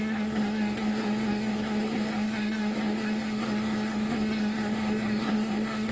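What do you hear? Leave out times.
Wansa countertop blender running steadily, its motor humming as it blends a cream mixture.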